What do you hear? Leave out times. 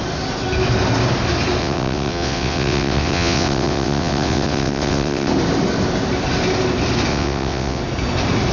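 Canadian National freight train of autorack cars rolling past, the wheels clacking over rail joints in a steady rumble, with a faint steady hum underneath.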